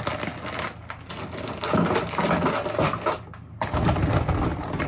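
Plastic food packaging and a woven plastic shopping bag rustling and crinkling as groceries are handled and taken out of the bag, with a few light knocks.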